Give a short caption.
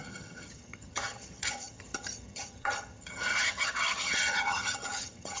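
A metal spoon scraping and knocking against a frying pan as a crumbly peanut laddu mixture is pushed out into a bowl: irregular clinks and scrapes.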